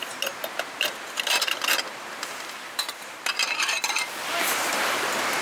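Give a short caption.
Cooking sounds: light clinks and taps of utensils.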